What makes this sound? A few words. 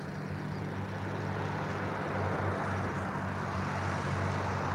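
boat motor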